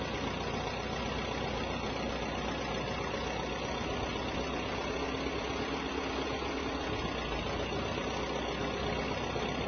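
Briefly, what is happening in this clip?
A 1958 Farmall 350 Diesel's Continental four-cylinder direct-start diesel engine running just after starting.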